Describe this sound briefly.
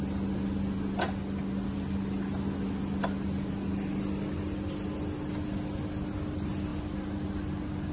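Sugarcane juice vending machine running with a steady, even mechanical hum.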